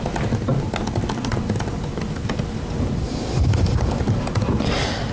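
Typing on a computer keyboard: a run of irregularly spaced keystrokes as a line of code is typed.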